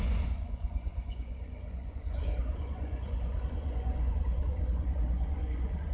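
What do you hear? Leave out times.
Diesel engine of an FS D.445 diesel-electric locomotive running, its low rumble slowly growing louder as the train nears.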